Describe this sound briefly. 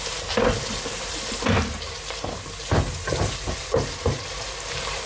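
Wooden spoon stirring and scraping a masala of tomato and spices frying in a non-stick pot, over a steady sizzle. About five sharp knocks of the spoon against the pot stand out.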